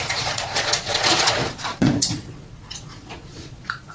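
Paper food wrappers rustling and crinkling as a burger and fries are handled, for about three seconds, then a few faint scattered clicks of eating.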